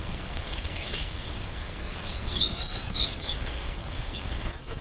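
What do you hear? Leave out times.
Songbirds calling in forest: trills and quick sweeping high notes.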